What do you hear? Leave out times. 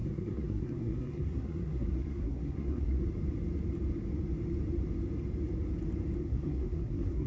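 Steady low rumble of cabin noise inside a Boeing 737-800 taxiing after landing: the jet engines' drone mixed with the wheels rolling over the pavement, holding an even level throughout.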